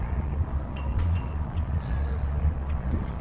Oulu City Theatre, Oulu, Finland - Friday evening in front of the City Theatre
Recorded between the City Theatre and library on a warm summer friday. Lots of people moving towards and from the city. Loud cars and motorbikes going to the parking lot of the library to hang out. Zoom H5 with default X/Y capsule.
Manner-Suomi, Suomi, 12 June 2020, ~20:00